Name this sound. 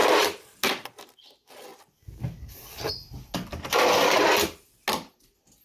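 fingerboard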